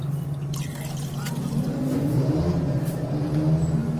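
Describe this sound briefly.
Water poured from a plastic jug into a half-full plastic drum, splashing in a few pours.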